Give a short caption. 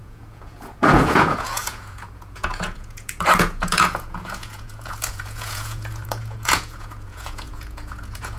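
Plastic wrapping on a trading card box being crinkled and torn open by hand: scattered rustles and clicks.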